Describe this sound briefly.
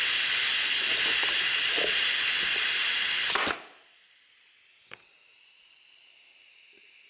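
Steady hiss of compressed air around a pneumatic brad nailer.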